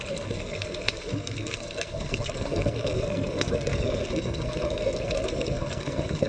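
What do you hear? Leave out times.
Muffled underwater sound picked up through a GoPro's waterproof housing.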